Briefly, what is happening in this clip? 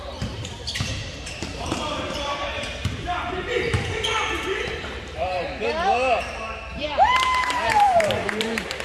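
Basketball game in a gym: the ball bouncing on the hardwood court amid players' and spectators' voices in the echoing hall.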